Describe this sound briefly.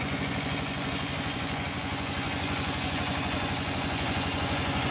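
Band sawmill running, its wide steel band blade sawing lengthwise through a large log, over the steady hum of the saw's drive. A high hiss from the cut fades briefly a couple of times and comes back.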